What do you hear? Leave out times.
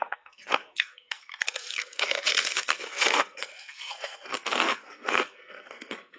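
A person crunching and chewing a mouthful of thin ice chips coated in matcha powder and milk: a dense run of crisp crunches.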